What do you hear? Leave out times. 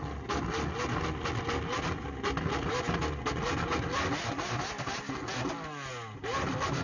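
Lamborghini Aventador SV's naturally aspirated V12 being revved repeatedly from standstill.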